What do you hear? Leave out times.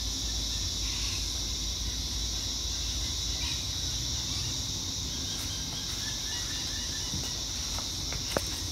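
Steady high-pitched insect chorus.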